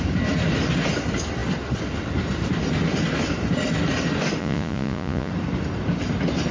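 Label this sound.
passenger train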